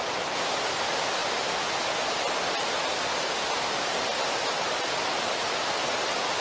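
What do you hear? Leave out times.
Steady rushing of river water, an even hiss with no change in level.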